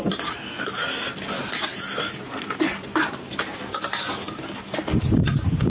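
Metal spoons clicking and scraping on steel plates, with mouth noises of chewing and slurping spicy instant noodles. A louder, muffled rush of noise comes about four and a half seconds in.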